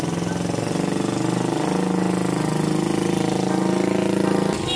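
Motorcycle engine running close by: a steady low hum with a fast, even pulse that breaks off abruptly near the end.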